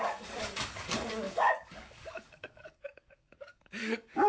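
Large dog barking at a door's letter slot, with a noisy scuffle through the first couple of seconds, scattered clicks after, and two last short barks near the end.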